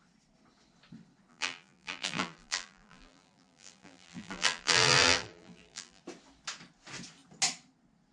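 Workshop handling noises: a string of sharp clicks and knocks from hand tools and parts at a bicycle in a repair stand, with one louder half-second rattle about four and a half seconds in.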